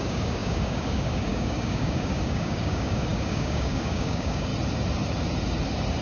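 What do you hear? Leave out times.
Floodwater pouring over a dam's overflow weir: a steady, unbroken rush of water, heaviest in the low end.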